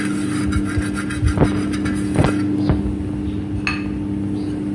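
An oil brush rubbing over a non-stick tawa, with a few light clicks of the brush or utensils against the pan, the loudest about two and a half seconds in. A steady low hum runs underneath.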